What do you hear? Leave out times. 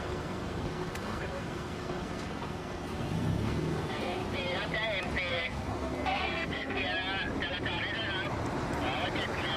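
Road traffic.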